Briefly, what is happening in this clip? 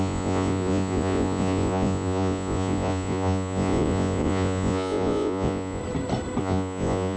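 Two passenger trains' coaches rolling past close by on adjacent tracks: a steady rumble with wheels clicking over the rail joints.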